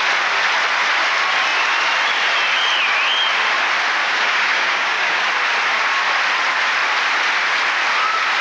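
A large stadium crowd applauding the new champion holding the trophy, in a steady, dense wash of clapping, with a few faint whistles over it, one wavering about two and a half seconds in.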